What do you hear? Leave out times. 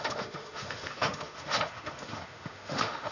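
Rustling and crinkling of a large printed plastic shopping bag being shaken out and folded, with several sharper clicks and flaps as it is handled.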